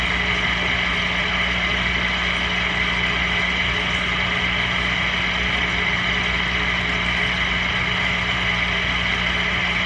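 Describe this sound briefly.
A small motor's steady hum, with a constant low tone and a higher whine over it.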